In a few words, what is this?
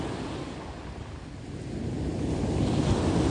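ocean waves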